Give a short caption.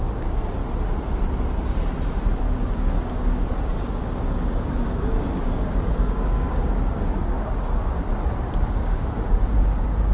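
Dense city traffic heard from among the cars: a steady wash of car and bus engines and tyres in a slow-moving jam, with a low wind rumble on the microphone of the moving bicycle.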